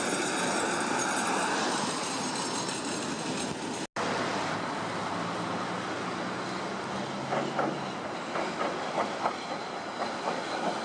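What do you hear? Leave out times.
City trams rolling along street tracks, their wheels clacking over rail joints, mixed with car traffic hissing on a wet road.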